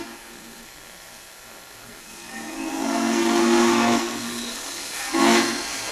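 Steam locomotive whistle sounding a chord of several low tones: a long blast from about two seconds in to five seconds, and a short toot near the end, over a steady hiss of steam. A blast is just ending as the sound begins.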